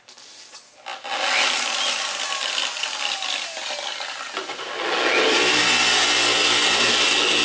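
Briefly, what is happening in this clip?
Rupes dual-action polisher: a few clicks and taps as it is handled.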